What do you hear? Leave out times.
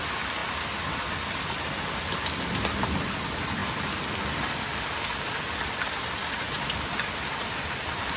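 Heavy rain falling steadily.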